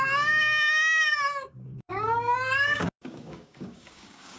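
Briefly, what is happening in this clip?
A cat yowling in three long, drawn-out cries, each broken off by a low growl.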